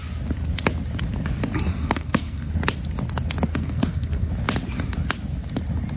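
Wood fire crackling, with sharp snaps and pops about twice a second. Under it, beer pours from an aluminium can into a glass.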